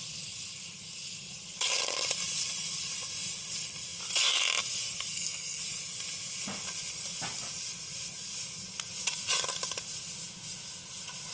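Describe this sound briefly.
Pieces of raw beef tongue dropped into an aluminium pot over a wood fire.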